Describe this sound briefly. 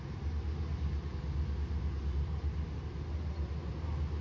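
Steady low rumble of a stationary diesel-hauled passenger train idling at the platform.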